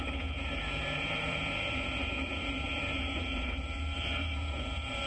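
Yamaha YXZ side-by-side rally car's engine running steadily, picked up by the onboard camera.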